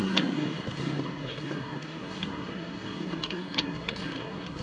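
A small engine hums steadily in the background, with scattered light clicks and taps of hands working on the outboard's uncovered powerhead. A thin steady tone comes in near the end.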